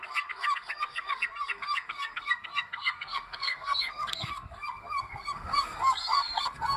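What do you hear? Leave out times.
Herring gulls calling repeatedly.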